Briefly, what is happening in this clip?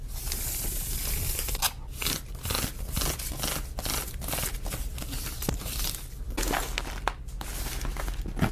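Small plastic snack packets crinkling and being torn open by hand, with many sharp crackles and clicks.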